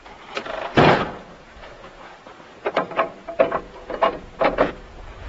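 A log being handled on the steel bed of a band sawmill: one heavy knock a little over half a second in as the log is set down, then a string of lighter knocks and clanks about two and a half to four and a half seconds in as it is turned into position.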